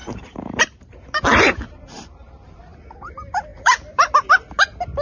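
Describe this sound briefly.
Puppy yapping: many short, high-pitched yips.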